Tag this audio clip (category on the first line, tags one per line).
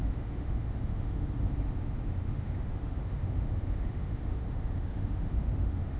Soundscapes > Nature
Dendrophone
weather-data
raspberry-pi
sound-installation
data-to-sound
artistic-intervention
natural-soundscape
nature
modified-soundscape
field-recording
alice-holt-forest
soundscape
phenological-recording